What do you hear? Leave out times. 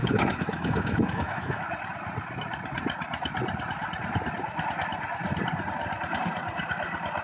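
A two-wheel walking tractor's single-cylinder diesel engine runs steadily with a fast chugging beat while its cage wheels till a muddy paddy field.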